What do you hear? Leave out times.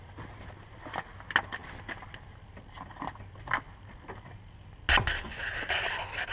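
Scattered clicks and knocks in a small aircraft cockpit over a faint steady low hum.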